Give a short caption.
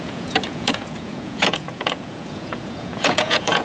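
Metal spring latch on a wooden field gate clacking and rattling as it is lifted and the gate is pushed open: a string of sharp clicks and knocks.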